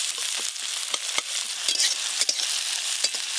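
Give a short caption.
Sliced onions sizzling in hot mustard oil with dried red chillies in a metal kadai, stirred with a flat spatula that clicks and scrapes against the pan many times.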